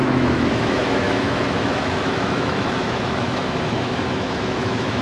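A car's engine note trailing off and fading in the first second, then steady street traffic noise with a low hum.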